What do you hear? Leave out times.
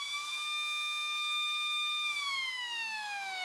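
MS590 mini DC motor siren finishing a quick wind-up, holding a steady top pitch.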